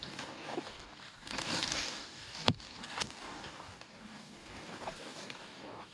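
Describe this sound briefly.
A bicycle being pushed through brush on a trail: rustling with scattered clicks and knocks at irregular intervals.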